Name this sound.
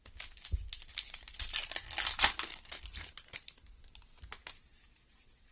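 card pack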